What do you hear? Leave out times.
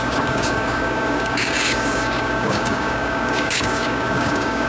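Pages of a large book being turned by hand.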